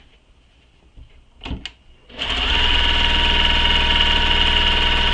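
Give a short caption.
Domestic sewing machine top-stitching along a folded fabric strap.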